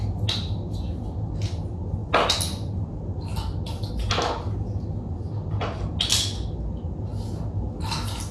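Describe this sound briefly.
Wooden alphabet puzzle pieces clicking and clattering as a small child picks them up and fits them into a wooden peg board.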